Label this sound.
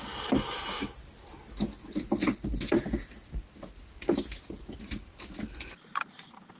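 wire connector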